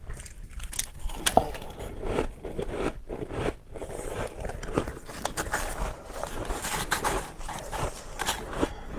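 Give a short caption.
Close-miked crunching of mouthfuls of soft white ice being bitten and chewed: a dense, rapid, irregular crackle of crunches.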